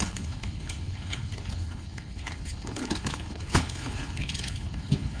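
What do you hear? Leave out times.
Clear plastic shrink-wrap being slit with a small blade and peeled off a cardboard box, crinkling and tearing in irregular snaps and rustles.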